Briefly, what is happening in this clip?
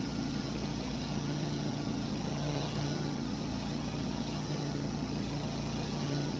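Cub Cadet riding lawn tractor's engine running under load while it pulls a truck on a tow strap. It runs steadily, its pitch shifting a few times.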